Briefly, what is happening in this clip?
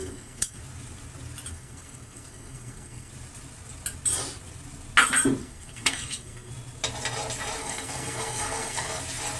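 Chopped onions and ginger-garlic paste sizzling in hot oil in a kadhai, stirred with a metal spatula that scrapes and clinks against the pan.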